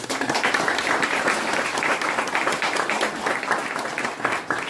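An audience clapping together, starting all at once and thinning out near the end.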